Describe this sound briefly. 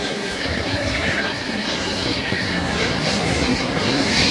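Large flock of gulls calling, many short overlapping calls from across the field.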